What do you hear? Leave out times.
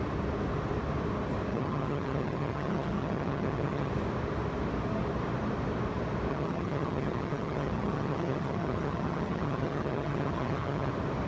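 Steady, even rumble of New York subway trains in an underground station, with no distinct clatter, squeal or horn.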